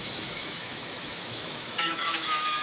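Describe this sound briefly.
Handheld electric power tool run in two spells, its motor pitch sagging and recovering as it is pressed into the work.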